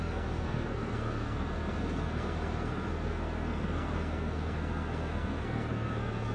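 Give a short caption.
Small 50cc moped riding slowly downhill: a steady engine drone with a faint whine held over it and continuous road noise. Its low note shifts a little a couple of times.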